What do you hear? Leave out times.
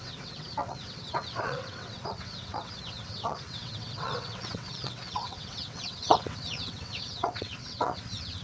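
A mother hen clucking in short, irregularly spaced clucks while her chicks peep continuously in thin, high, falling cheeps.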